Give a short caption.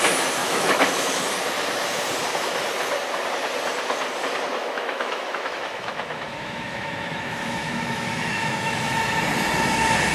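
A freight train running past at speed, its wagons' wheels clattering over the rail joints.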